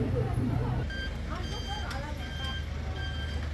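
A vehicle's reversing alarm beeping in an even series from about half a second in, roughly one beep every two-thirds of a second, over a low engine rumble.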